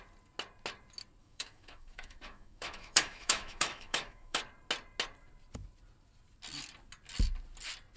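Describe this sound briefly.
Socket ratchet wrench clicking in quick runs of strokes as it works loose the nuts on a sickle bar mower's cutter bar.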